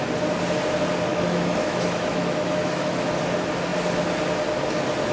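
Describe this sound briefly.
Steady hum and hiss of a machine's cooling fan, with a low drone and a higher steady tone under it, and a few faint ticks.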